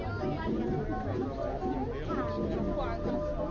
charles brigde prague - a walk over charles bridge
Prague, Czech Republic, 9 August 2008, 16:41